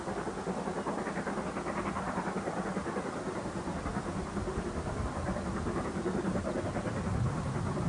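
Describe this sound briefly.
LMS Ivatt 2MT 2-6-2 tank locomotive working a passenger train, its steam exhaust beating rhythmically.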